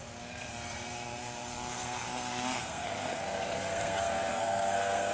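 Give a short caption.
Small two-stroke petrol engine of a 1/5-scale Kingkong RC monster truck running at a steady speed as the truck drives across grass, growing louder as it comes closer.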